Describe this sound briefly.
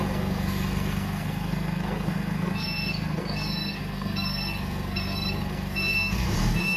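Forklift engine running steadily, its revs rising and falling as it lifts and manoeuvres a load.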